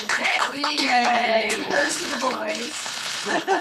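A few people clapping in the first second, then several voices talking and exclaiming over one another, including a child's.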